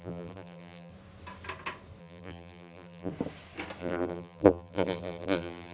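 A wire cooling rack and plates being handled and set down on a kitchen counter and cake pan: scattered light clinks, one sharp clatter a little under five seconds in that is the loudest sound, then a few lighter knocks.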